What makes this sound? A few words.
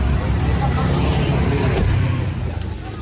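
traffic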